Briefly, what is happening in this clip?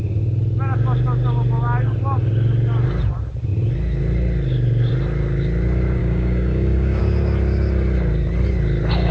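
Enduro dirt bike engines running at low revs, their note rising and falling with the throttle and growing gradually louder as the bikes approach.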